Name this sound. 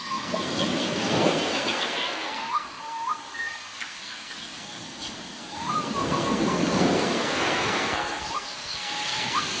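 waves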